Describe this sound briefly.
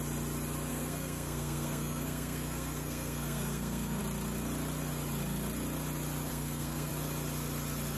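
Wood-Mizer LT30 hydraulic band sawmill running steadily as its blade head feeds through a black cherry log, cutting a slab.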